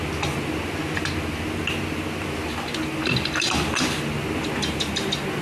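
Metal clutch plates of a Nissan RE4R01A automatic transmission clinking and clicking as they are fitted by hand into the transmission case. Scattered light clicks, a louder cluster of clinks a little past halfway, then a quick run of light ticks near the end.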